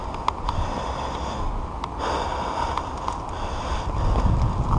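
Giant Reign mountain bike rolling slowly over a dry dirt trail: tyre crunch with scattered sharp clicks and rattles, and the rider breathing hard through the nose. A low wind rumble on the microphone builds near the end as the bike picks up speed.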